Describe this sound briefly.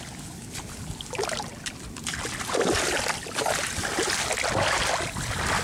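Shallow, muddy paddy water splashing and sloshing irregularly as people wade through it and work their hands and a shovel in the mud.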